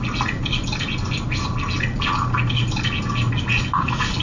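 Small plastic Lego pieces being handled and sorted, making irregular light clicks and rattles, with one sharper click about four seconds in.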